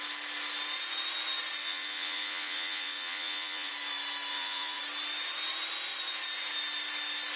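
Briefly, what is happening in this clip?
Evolution Rage 5-S table saw running while a length of softwood is ripped along its fence.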